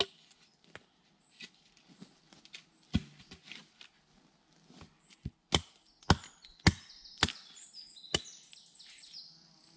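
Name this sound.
saw and hatchet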